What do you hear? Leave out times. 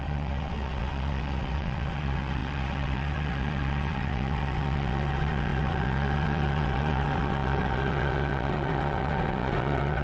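Pickup truck engine idling steadily with a low hum.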